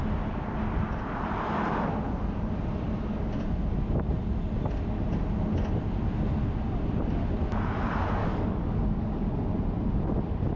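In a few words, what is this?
vehicle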